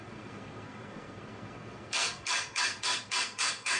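Hammer striking a bearing driver to tap a new camshaft bearing into the bore of a Cummins 4BT engine block. A quick, even series of about eight metallic taps, roughly three a second, starting about halfway through, each with a slight ring.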